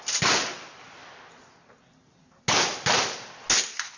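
Gunshots on a shooting range: one sharp shot about half a second in, then three shots in quick succession near the end, followed by a lighter crack.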